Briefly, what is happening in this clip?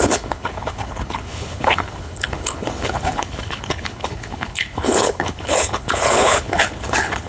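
A person slurping and chewing noodles in thick black sauce.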